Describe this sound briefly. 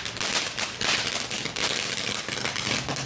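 Ground firework fountain spraying sparks.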